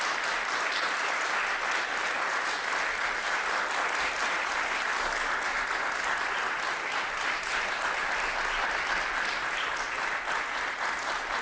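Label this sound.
audience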